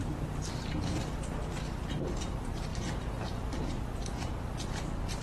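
Sandpaper rubbing the end of a thin enamelled copper winding wire from a washing-machine motor stator: faint, irregular scratching, to strip the enamel so the broken winding can be rejoined. There is a soft knock right away and another about one and a half seconds in.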